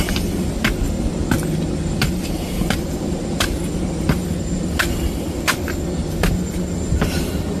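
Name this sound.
footsteps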